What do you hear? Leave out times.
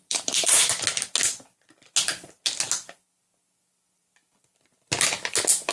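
Plastic packaging crinkling and rustling as it is handled on a table, in four short bursts with silence between.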